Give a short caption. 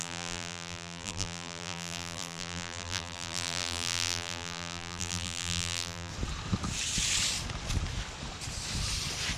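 Wind buffeting the microphone over the wash of surf, with scattered soft knocks and scrapes from walking and handling gear on wet sand.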